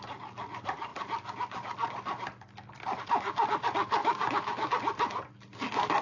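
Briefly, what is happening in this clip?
Metal spoon scraping and stirring blended pomegranate pulp against a mesh strainer in quick, continuous strokes, pressing the juice through.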